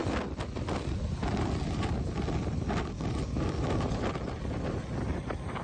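Heavy wind buffeting the microphone over the engine and road noise of a moving vehicle, a loud steady rumble with irregular gusts.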